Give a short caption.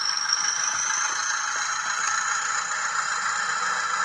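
Zimo sound decoder in a model Class 20 locomotive playing recorded Class 20 diesel engine sound through its small speaker as the loco hauls a train.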